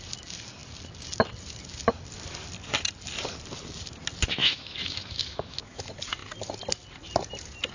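Stone roller crushing whole coriander seeds on a stone grinding slab (ammi kal): irregular crunching and cracking with a gritty scraping rasp as the roller is rolled back and forth.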